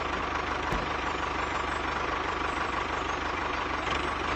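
Tractor engine running steadily with a rapid, even chugging beat.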